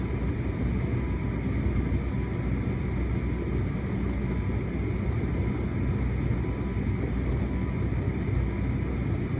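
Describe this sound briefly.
Hotpoint SUTCD97B6PM condenser tumble dryer running a shirts cycle: the motor and fan give a steady low hum and rumble as the drum turns the clothes over, with a faint steady whine above it.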